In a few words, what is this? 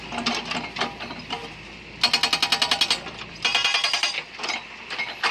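hydraulic breaker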